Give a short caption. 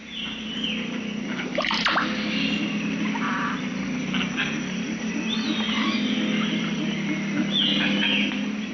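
Recorded wild-bird ambience of assorted chirps and calls over a steady low buzzing chorus.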